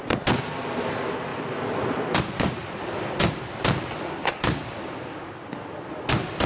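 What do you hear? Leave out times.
Daytime aerial fireworks.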